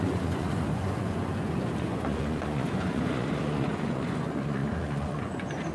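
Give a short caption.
A 15-inch gauge miniature passenger train rolling over the track with a steady rumble and a few sharp wheel clicks.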